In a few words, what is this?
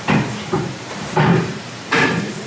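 knock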